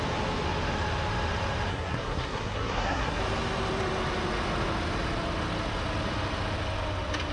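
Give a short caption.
Motorcycle riding at highway speed: steady engine note under heavy wind rush on the microphone.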